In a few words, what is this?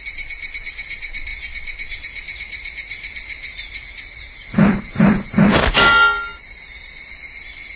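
insects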